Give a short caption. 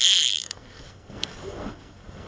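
A fly reel's click-and-pawl ratchet buzzing as line is pulled off it.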